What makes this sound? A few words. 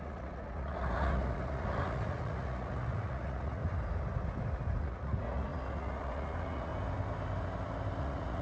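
dump truck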